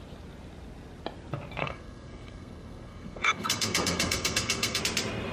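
Gas stove burner being lit: one loud click as the knob is turned, then the igniter ticking rapidly, about ten clicks a second for a second and a half, before it stops. Earlier, a few light knocks of a plastic knife cutting sausages on a wooden board.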